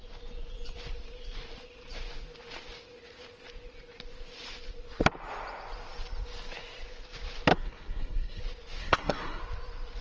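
Splitting axe striking fresh beech logs: one sharp blow about halfway through, then three more about a second apart near the end.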